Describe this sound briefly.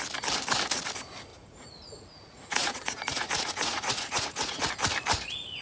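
A 1075 carbon steel knife's ninety-degree spine is scraped fast and repeatedly down a ferro rod to throw sparks onto wood shavings, a rapid run of rasping scrapes.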